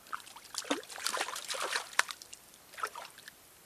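Irregular splashing and sloshing of water in quick bursts that die away about three and a half seconds in: a hooked trout thrashing at the surface of the stream as it is brought in.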